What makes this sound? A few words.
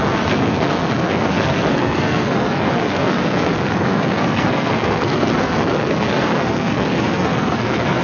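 wind noise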